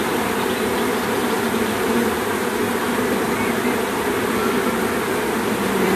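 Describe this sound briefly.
A swarm of honeybees buzzing steadily around a hive box: a dense, even hum of many bees in flight.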